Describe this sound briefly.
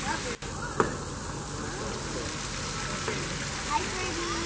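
Steady hissing outdoor background with faint, distant people's voices.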